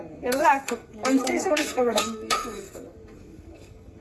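A spatula scraping and clinking against a stainless steel pan as creamy pasta is scooped out, with a few sharp clinks about two seconds in, under talking.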